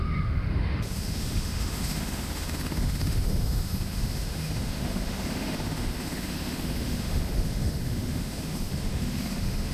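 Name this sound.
helicopter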